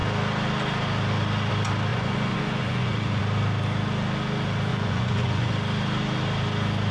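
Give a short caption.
Woodland Mills portable band sawmill's petrol engine running steadily, not yet cutting, its hum wavering slowly and regularly.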